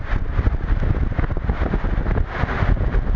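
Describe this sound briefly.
Rumbling rush of water and a body sliding through an enclosed plastic tube water slide, with wind-like buffeting on the microphone.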